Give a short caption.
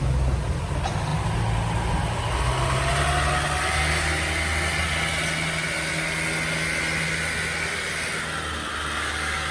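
Diesel boat engines running steadily as cargo boats pass close by.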